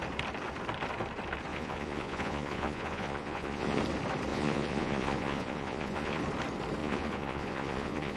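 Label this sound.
rain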